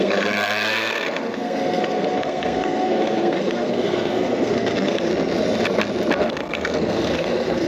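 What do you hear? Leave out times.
Steady wind and road noise on a moving motorcycle, with the engine running underneath and scattered light rattles from the camera mount.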